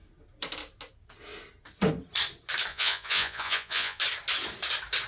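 Aerosol spray can of clear coat being shaken, its mixing ball rattling about three times a second from about one and a half seconds in, after a few soft knocks.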